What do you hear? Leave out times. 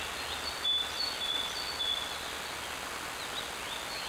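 Woodland songbirds singing.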